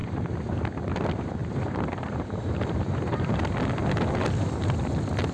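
Wind rushing over a phone microphone on a moving vehicle: a loud, steady low rumble mixed with road and traffic noise.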